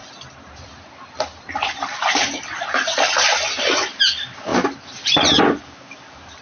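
Water sloshing and splashing in a plastic bucket as a floor-mopping cloth is rinsed in it, with a loud splash about five seconds in.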